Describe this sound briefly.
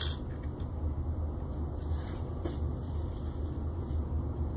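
Light clicks and clatter of hands handling a screwdriver and small parts on a 3D printer's Y-axis bed frame.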